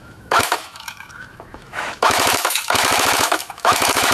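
Spartan Imports T21 airsoft rifle firing on full auto: a short burst about half a second in, then a long burst of rapid shots from about halfway, a brief pause, and another burst near the end.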